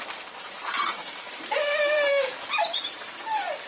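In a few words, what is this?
plastic sheet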